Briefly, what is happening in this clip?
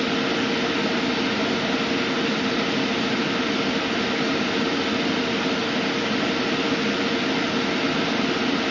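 EMotorWerks SmartCharge-12000 EV charger running under load, a steady hum and hiss with one constant mid-pitched tone.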